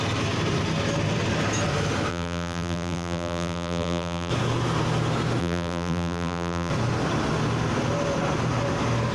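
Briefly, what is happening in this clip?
Electric dough mixer running.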